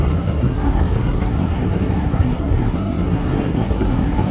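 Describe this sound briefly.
Helicopter in flight: a steady, loud, unbroken noise of rotor and engine, heaviest in the low range.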